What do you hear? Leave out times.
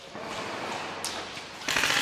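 Airsoft guns firing on full auto.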